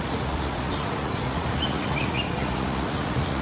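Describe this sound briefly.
Steady city traffic noise with scattered short bird chirps over it.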